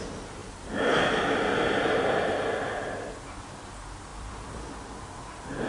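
A woman breathing slowly and audibly through the nose: one long breath beginning about a second in and fading over a couple of seconds, then another beginning near the end.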